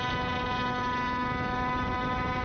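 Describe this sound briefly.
Kreidler 50cc two-stroke racing engine running at a high, steady pitch under racing load, with wind rush over the onboard microphone.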